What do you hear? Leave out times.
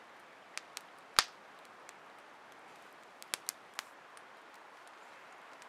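Small wood campfire of sticks crackling: irregular sharp pops and snaps over a low hiss.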